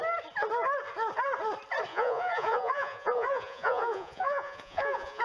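A pack of bear hounds barking at once in rapid, overlapping barks and yips at the foot of a tree. This is the tree bark of hounds that have a bear treed.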